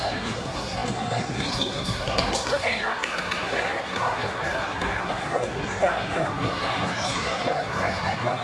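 A basketball being dribbled on a hardwood gym floor, the bounces sounding among indistinct voices of players and spectators that carry through the hall.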